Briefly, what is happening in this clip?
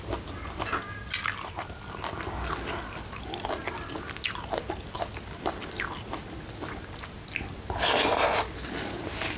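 Close-miked mouth sounds of a person chewing and crunching food, steady wet chewing with several louder crunchy bites.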